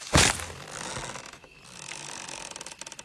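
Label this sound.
rope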